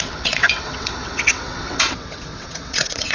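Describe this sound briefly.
Eggs being beaten in a bowl.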